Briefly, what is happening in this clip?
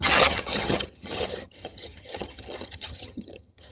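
Cardboard box and foam packing being torn, scraped and pulled apart by hand in irregular crunching bursts.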